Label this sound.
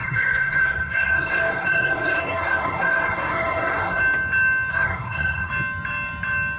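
train horn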